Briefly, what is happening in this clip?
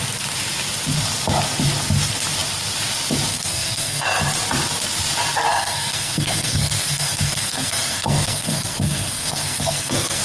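Chopped onion, green chilli, ginger, curry leaves and garlic sizzling in oil in a non-stick frying pan, stirred with a wooden spatula that scrapes and taps against the pan many times.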